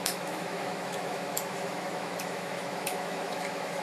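Fingers working rice on a steel plate, giving a handful of short squishy clicks, about one a second, over a steady low hum.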